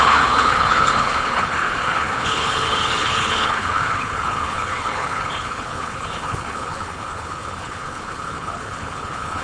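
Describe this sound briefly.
Street traffic noise heard from a motorcycle creeping through congested traffic.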